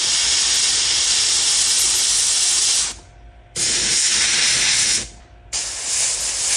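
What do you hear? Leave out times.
Airbrush spraying paint in three hissing bursts.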